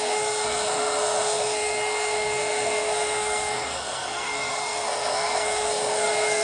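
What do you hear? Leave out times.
Handheld craft heat gun running steadily, a fan whir with a constant whine, blowing hot air over wet epoxy resin to spread white alcohol ink into lacy sea-foam waves.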